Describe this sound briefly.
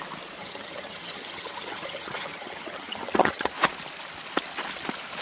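Small mountain stream trickling steadily over rocks.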